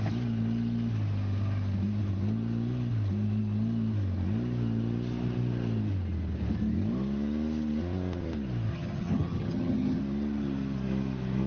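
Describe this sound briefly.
Polaris RZR 800 side-by-side's twin-cylinder engine running under load as it drives through snow. The engine holds a steady pitch for most of the time.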